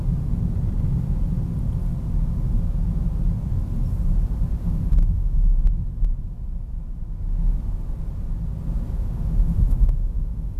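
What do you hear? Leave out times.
Mazda Demio XD's 1.5-litre diesel engine and road noise heard inside the moving car's cabin as a steady low rumble, easing off briefly a few times.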